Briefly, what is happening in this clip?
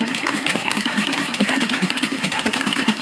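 Wire whisk beating egg yolks and sugar in a glass bowl: quick rattling clicks of the wires against the glass.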